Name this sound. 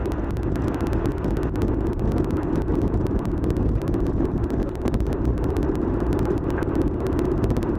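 car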